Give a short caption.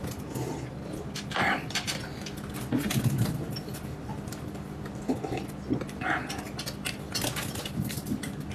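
Scattered light clicks and knocks of dishes and utensils at a meal, with a few short rustles.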